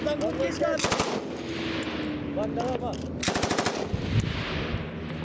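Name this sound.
machine gun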